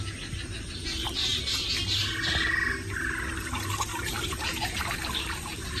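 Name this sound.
frog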